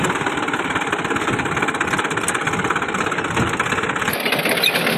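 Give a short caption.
Massey Ferguson 241 DI tractor's diesel engine running as the tractor drives.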